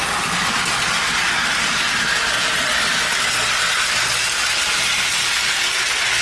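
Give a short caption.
HO scale model steam locomotive running on sectional track: a steady clicking rattle of its wheels on the rails mixed with the hum of its motor and gears.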